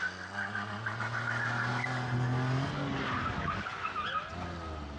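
Small hatchback's engine running hard through a cone slalom, its tyres squealing on tarmac in the tight turns near the start and through the middle, with the engine revving up near the end.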